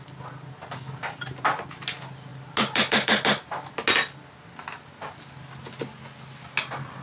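Metal clinks and taps from handling a motorcycle stator and a screwdriver on the bench, with a quick run of about six sharp taps about three seconds in, over a steady low hum.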